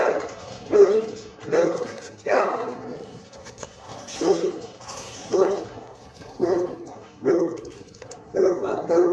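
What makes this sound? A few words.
dog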